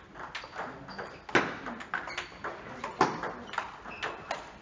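Table tennis rally: a plastic ball clicking off rubber-faced paddles and the table top in quick, irregular succession, with two sharper hits about one and a half seconds in and just past three seconds.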